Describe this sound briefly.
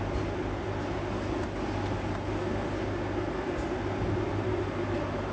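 Steady hum and rushing noise of machinery running.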